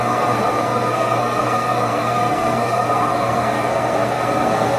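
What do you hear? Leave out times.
Handheld hair dryer blowing steadily.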